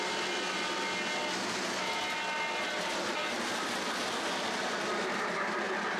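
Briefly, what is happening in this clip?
O-gauge model trains rolling on three-rail track: a steady running rumble of wheels and motors.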